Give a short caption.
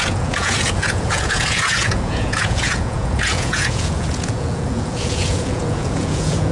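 A mason's trowel scraping and slapping stiff cement onto a cinder block wall in a quick run of about ten short strokes, laying on the first coat.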